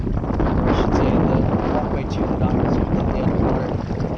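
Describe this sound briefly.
Wind buffeting the kayak-mounted camera's microphone in a steady low rumble, with the irregular splashes and drips of a double-bladed kayak paddle dipping into the water on alternate sides.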